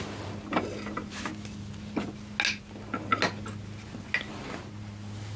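Knapping tools being picked up and handled, an antler billet and a white plastic rod: a handful of light, separate clicks and knocks, the sharpest about two and a half seconds in, over a low steady hum.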